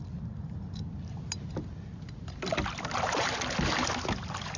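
A muskie thrashing in a landing net at the water's surface, splashing hard for about two seconds starting around the middle, over a low steady rumble, with a few sharp clicks just before.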